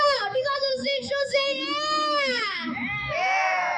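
A child's high voice singing long, drawn-out notes that slide down in pitch about halfway through and back up near the end.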